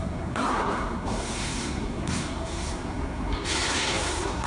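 Grout float scraping and rubbing grout across floor tiles, with a sharp knock about half a second in, a smaller knock in the middle and a click near the end.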